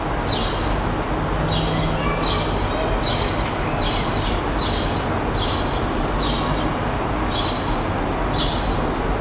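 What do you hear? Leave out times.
Outdoor ambience over a steady low background hum: a bird chirping over and over in short high notes.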